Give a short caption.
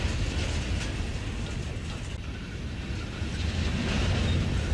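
Empty aluminum coal hopper cars of a freight train rolling past.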